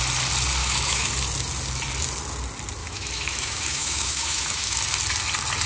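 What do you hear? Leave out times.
Hot oil sizzling steadily as thin soybean sheets fry in a shallow aluminium pan and are turned with chopsticks.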